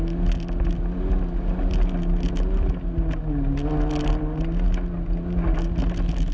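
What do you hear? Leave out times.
Car engine driven hard on a loose dirt track.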